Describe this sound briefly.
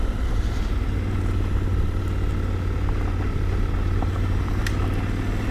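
Suzuki V-Strom 800 DE's parallel-twin engine running steadily while under way, heard from the rider with wind and road noise.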